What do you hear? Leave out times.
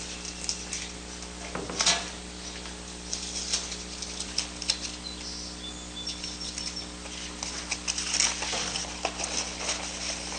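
Paper stencils and carbon paper rustling and crinkling as they are handled and peeled off a galvanized sheet-metal windmill tail fan.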